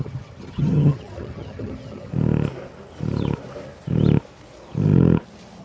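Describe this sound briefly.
Tiger vocalizing at close range through cage bars.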